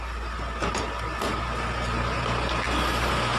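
Plastic blender jug being lifted off its motor base, giving a few sharp clicks and knocks over a steady low hum that grows louder.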